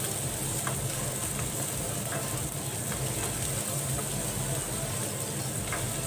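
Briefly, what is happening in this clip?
Diced onion and garlic sizzling steadily in oil in a nonstick frying pan as a wooden spatula stirs them, with scattered light scrapes and taps of the spatula on the pan, over a steady low hum.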